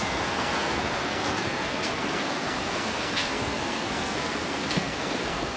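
Steady, even hiss of outdoor background noise, with a few faint ticks scattered through it.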